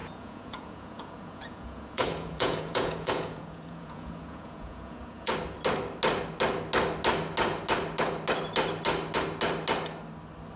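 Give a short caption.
Hammer blows on a hand-held punch set against red-hot steel, each blow a sharp metallic ring.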